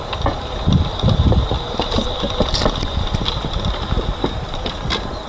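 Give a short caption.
Small electric bike running, its motor giving a steady high-pitched whine that fades as the bike moves away and grows as it comes back. Irregular clicks and knocks come from the small wheels and frame.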